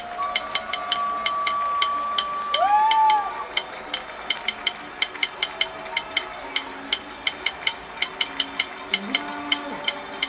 Burnaby Street, Vancouver, BC, Canada - West End Gratitude Soundscape recorded by SoundSeeds
This is the neighbours from the West End showing gratitude at 7 p.m. for the health workers and people in the front lines around the world. Recorded from the 6th floor of my balcony.
Metro Vancouver Regional District, British Columbia, Canada, 30 March 2020